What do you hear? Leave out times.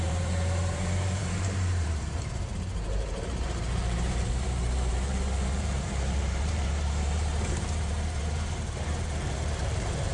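Land Rover Series II on the move, heard inside the cab: the engine and drivetrain give a steady low drone.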